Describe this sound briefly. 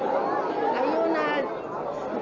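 Indistinct chatter, with several voices talking at once.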